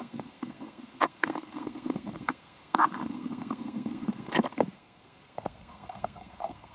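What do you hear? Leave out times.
Metal bar clamps and wooden boards being handled during a glue-up: many sharp clicks and knocks of the clamps against the wood and each other.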